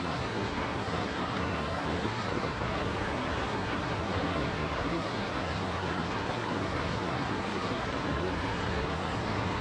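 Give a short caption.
Steady rush of water from a mountain river tumbling over a small rocky cascade.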